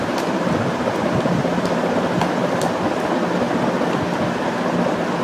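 Steady background hiss with a few faint clicks as a boxed plastic toy phone in its packaging is handled.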